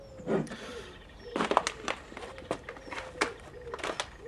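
Irregular light knocks and clicks of an airsoft rifle and its packaging being handled and set down on a plastic folding table.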